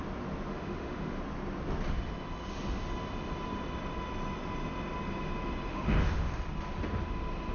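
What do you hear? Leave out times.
New York City subway train heard from inside the car.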